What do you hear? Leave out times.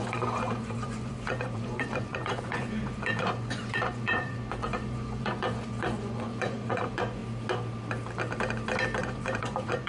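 Wooden spatula stirring and scraping a thick roux around a small stainless steel saucepan: a fast, irregular run of scrapes and taps against the pan, kept up nonstop so the roux browns without scorching. A steady low hum runs underneath.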